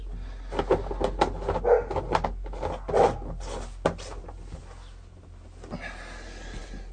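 Red plastic screw lid being twisted and pressed down onto a plastic fermenting bucket: a run of plastic clicks and knocks, then a brief hiss near the end.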